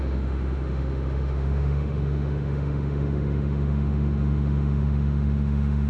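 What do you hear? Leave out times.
A large engine idling steadily.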